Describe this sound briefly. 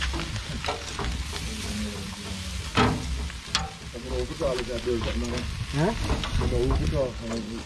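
Chicken sizzling on a grill over hot coals, with metal tongs clicking and scraping against the wire grate as the pieces are turned.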